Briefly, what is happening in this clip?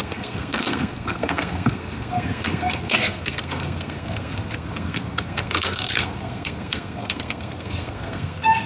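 Small screws being turned with a screwdriver and hard plastic parts of a toy RC car body handled on a table: scattered sharp clicks, taps and knocks.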